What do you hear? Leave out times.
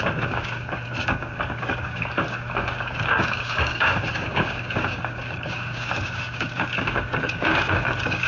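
Puppies scuffling and playing in a wire dog crate: irregular small knocks, scrapes and rustles of paws and bodies on the crate floor, bed and blankets, over a steady hum.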